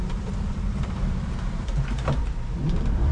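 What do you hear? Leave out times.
Boat motor running under way with water rushing along the hull, the engine pitch wavering and the sound growing louder as the boat runs through the chop.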